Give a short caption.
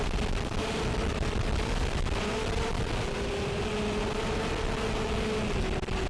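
Steady, loud whine of a small remote-controlled aircraft's electric motors and propellers, heard from its onboard camera, wavering slightly in pitch as it flies. Wind rushes over the microphone throughout.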